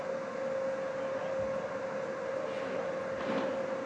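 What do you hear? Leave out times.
Steady mechanical drone of an indoor ice rink.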